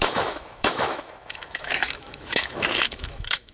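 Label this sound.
pistol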